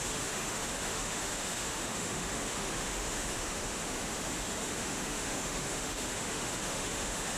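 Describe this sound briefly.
River whitewater rushing over a sloping rock shoal close to the microphone: a loud, steady, unbroken rush of water.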